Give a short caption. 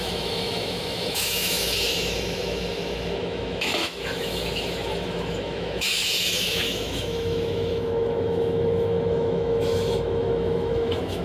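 Steady rumble and hum of an LIRR M7 railcar heard inside its restroom, with a few sharp knocks.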